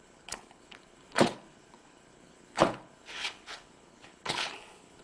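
Hand-built miniature V8 model engine, running on Coleman fuel premix, being flipped over by hand to start: about seven sharp clicks and pops at irregular intervals, with no steady running, as it fails to catch.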